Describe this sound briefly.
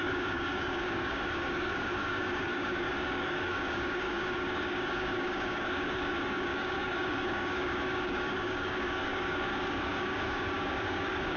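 Honda Gold Wing motorcycle cruising at a steady speed, heard from a camera on its fairing. A constant loud drone of engine, tyres and wind rush carries a steady whine that hardly changes in pitch.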